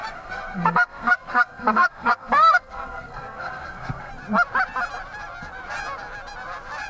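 A large flock of Canada geese honking continuously overhead as it circles in. A quick run of loud, close honks comes about a half to two and a half seconds in, and a couple more around the middle.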